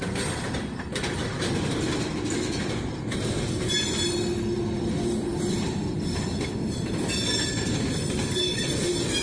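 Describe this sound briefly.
Freight cars of a mixed manifest train rolling past close by, with a steady rumble of wheels on rail. Wheel flanges squeal against the rail on and off.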